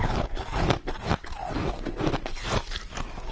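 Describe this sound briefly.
Close-up crunching and chewing of packed crushed ice dusted with matcha powder, bitten off in chunks: a dense, irregular run of crisp crunches with no letup.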